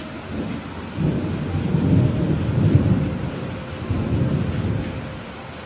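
Steady heavy rain hissing, with a roll of thunder that rumbles in about a second in, swells and then dies away near the end.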